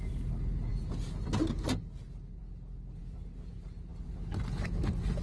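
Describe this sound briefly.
Hyundai Robex 220LC-9A excavator's diesel engine running steadily.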